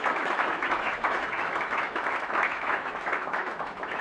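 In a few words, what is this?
applause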